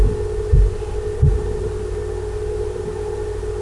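A steady low hum from the recording setup, with three soft low thumps in the first second and a half.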